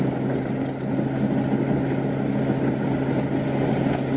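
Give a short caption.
Steady road noise and a low engine hum heard from inside a vehicle's cabin while it drives at highway speed on paved road.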